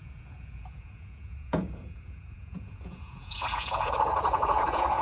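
A single sharp knock a little under two seconds in, then about three and a half seconds in the Bellman CX25-P stovetop espresso maker's steam wand opens into a stainless milk jug: a sudden, loud, steady hiss of steam frothing the milk.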